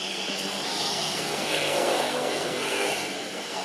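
A passing engine that grows louder to a peak about halfway through and then fades away.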